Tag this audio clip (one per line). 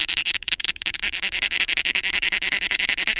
squeaky
chewing-pacifier
squeaks
squeeze
squeeking
pacifier
squeaking
adult-chewing